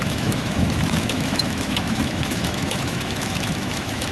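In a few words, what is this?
thunder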